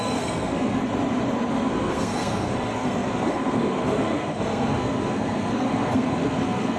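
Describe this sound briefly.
Howrah-Kalka Mail passenger coach rolling along a station platform, heard from the open coach doorway: a steady, loud running rumble of wheels on rail.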